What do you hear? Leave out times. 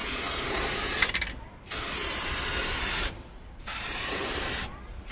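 Aerosol spray-paint can hissing in a series of about a dozen short bursts with brief pauses between them.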